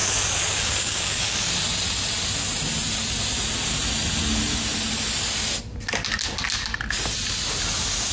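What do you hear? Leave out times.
Spray paint hissing in long steady bursts onto an onigawara roof tile as it is re-coated.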